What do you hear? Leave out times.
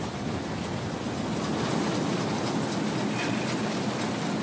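Hungarian MÁV class 424 steam locomotive running at speed, heard from its cab.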